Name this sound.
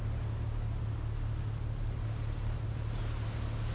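ferry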